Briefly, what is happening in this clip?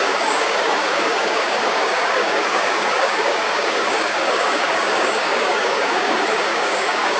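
Steady rushing outdoor background noise.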